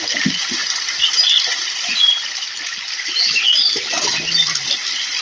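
Pond water splashing and sloshing as a fishing net is hauled through it, with small birds chirping now and then.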